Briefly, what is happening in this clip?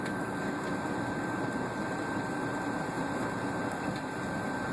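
Steady cabin noise inside a Boeing 757 taxiing at low power: engine and air-conditioning hiss with a thin steady high whine.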